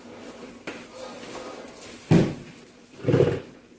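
Handling knocks from a compound microscope being moved on a table: one sharp knock, then a duller, longer thud about a second later.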